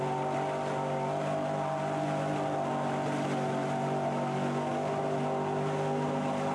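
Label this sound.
truck engine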